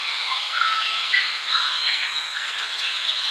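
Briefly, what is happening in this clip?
A dense chorus of small birds chirping and warbling, many short rising and falling calls overlapping over a steady hiss.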